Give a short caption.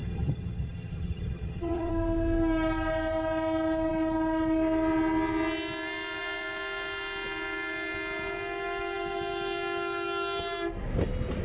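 Diesel locomotive's multi-note air horn blowing the grade-crossing signal as the Nebraska Zephyr streamliner approaches: long, long, short, long. The last blast cuts off as the stainless-steel cars begin rolling past.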